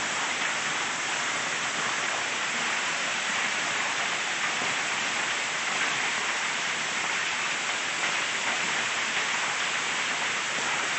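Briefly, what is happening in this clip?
Hailstorm: hailstones falling thick and fast onto the ground, a loud, steady, dense hiss of countless small impacts that never lets up.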